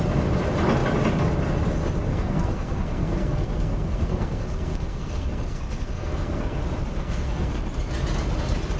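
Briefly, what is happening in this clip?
Steady low rumble of a ship labouring in heavy seas, with the noise of wind and water.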